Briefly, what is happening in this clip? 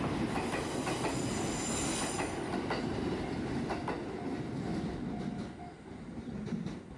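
Japanese level-crossing bell ringing with a steady, evenly repeated ding.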